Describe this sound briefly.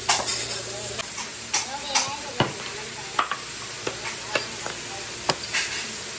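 Hammer tapping small nails through a vinyl cover into a wooden tricycle seat base.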